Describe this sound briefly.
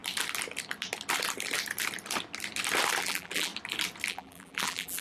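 A plastic snack bag crinkling and crackling as hands tug and strain at its top to tear it open, in irregular spells of crackle that come and go.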